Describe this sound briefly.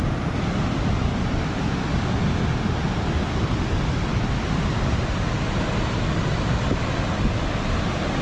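Steady rush of a large waterfall, mixed with wind buffeting the microphone in a low rumble.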